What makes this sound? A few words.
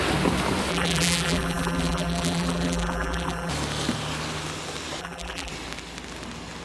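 car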